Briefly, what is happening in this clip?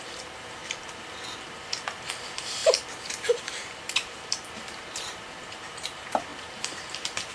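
Two people eating masala dosa by hand: quiet chewing with many scattered soft clicks and smacks as pieces are torn off and eaten from plates.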